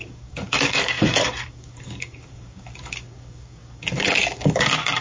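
Metallic clinks and rattles from a small red metal tin being handled. They come in two short clusters, one about half a second in and another near the end.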